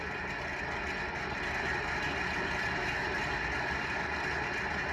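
Steady road and engine noise heard inside a truck's cab at highway speed: an even low rumble under a tyre-and-wind hiss, with no breaks.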